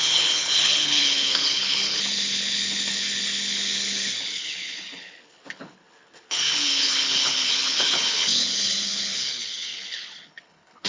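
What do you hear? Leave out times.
Maktec handheld circular saw running and cutting a row of shallow kerfs across a thick wooden block.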